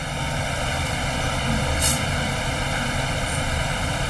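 Steady low background rumble of room noise, with one faint click about two seconds in.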